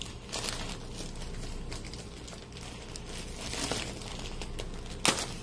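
Packaging bag crinkling and rustling as it is handled to be opened, with a few sharper crackles, the sharpest a little past five seconds in.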